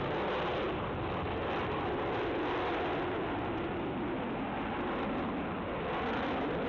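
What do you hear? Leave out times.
F-16 fighter jet flying overhead.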